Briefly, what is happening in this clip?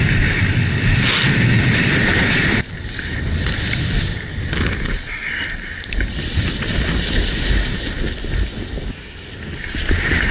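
Snowboard sliding through deep powder snow: a hiss and crunch that swells and fades with the turns, dropping away briefly a few times.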